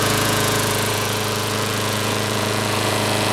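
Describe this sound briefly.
Troy-Bilt walk-behind mower's Briggs & Stratton 6.50 HP engine, freshly started, running steadily at a constant speed.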